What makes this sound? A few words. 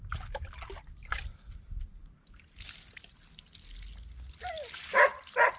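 dog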